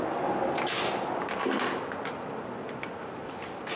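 Handling noise as a pneumatic impact wrench is picked up and readied: a short hissy burst about a second in and a clunk just under two seconds in, then faint clicks. The wrench is not run.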